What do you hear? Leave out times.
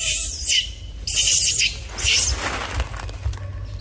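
A person making several short hissing 'sss' calls, the 'sa' sound used to call monkeys, each a brief sharp hiss.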